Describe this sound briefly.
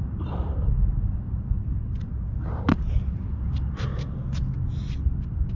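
A person coming down out of a handstand onto a hard outdoor court.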